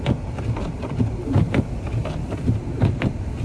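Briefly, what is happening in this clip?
Inside a car driving through deep snow: steady low road and engine rumble.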